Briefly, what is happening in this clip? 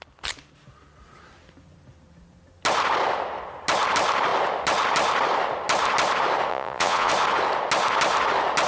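SIG P365X Macro 9mm pistol firing two strings of rapid shots, each shot trailing off in echo.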